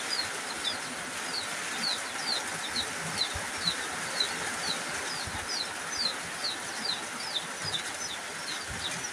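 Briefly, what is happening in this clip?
Heavy rain falling steadily.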